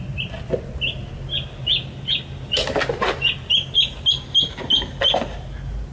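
Ducklings peeping: a run of short, high, single-note peeps, about three a second, louder in the second half and stopping near the end. A few brief rustles of birds shifting in the basket come between the peeps.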